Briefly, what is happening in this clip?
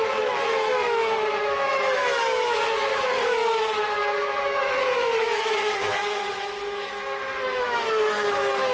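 Racing motorcycle engines running hard on the track, heard as a string of overlapping sweeps that keep falling in pitch, one after another, as the bikes go past and off down the circuit.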